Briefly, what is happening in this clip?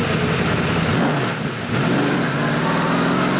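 All-forged roller small-block Chevrolet V8 of a 1985 IMSA TransAm Buick Somerset race car, heard from the cockpit.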